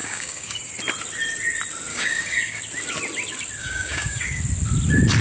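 Birds chirping in short scattered calls over a steady high insect drone. About four seconds in a low rustling rumble rises, with one sharp knock near the end, the loudest moment.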